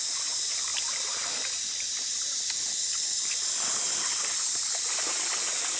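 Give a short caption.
Steady trickle and hiss of a shallow stream.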